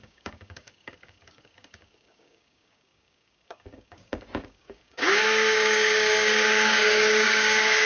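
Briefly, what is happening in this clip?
Electric stick blender running in raw soap batter, a steady motor whine in three bursts.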